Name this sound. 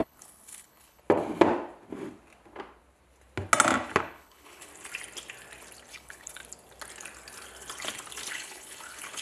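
pouring liquid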